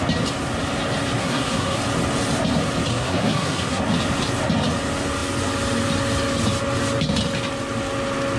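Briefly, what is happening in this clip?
Metal spatula scraping and clanking against a wok as fried rice is stir-fried, over a steady mechanical hum with a held tone.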